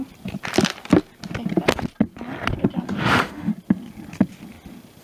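Scattered knocks, taps and a brief scrape as a cardboard Pokémon booster box is handled and set upright on a tabletop.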